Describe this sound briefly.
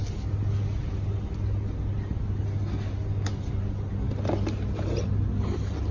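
Paper backing being peeled off a double-sided foam tape pad and cardboard packaging being handled: scattered rustles and light clicks.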